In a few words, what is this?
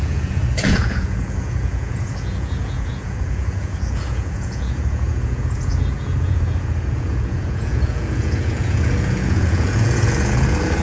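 ambient rumble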